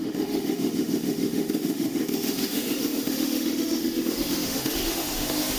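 Motorcycle engine running with its exhaust under the creek water, pulsing steadily and then revving up near the end as the exhaust blasts a jet of water into the air.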